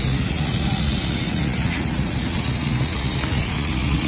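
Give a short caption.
Steady outdoor background noise: a low rumble with a hiss above it and a few faint ticks.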